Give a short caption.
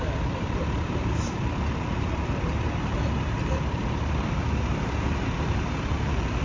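Idling emergency vehicles and passing street traffic make a steady, low engine rumble.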